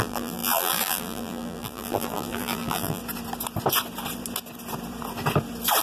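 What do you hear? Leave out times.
Blue painter's tape being pulled off the roll in short rasping rips and torn off, with hands handling the tape and board.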